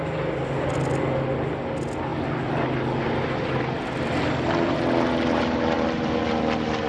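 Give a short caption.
Mass formation of World War II piston-engined warbirds flying over, their propeller engines droning together.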